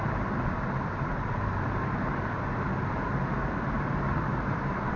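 Steady low background noise, a hum with a faint hiss, on an open microphone; nothing else happens.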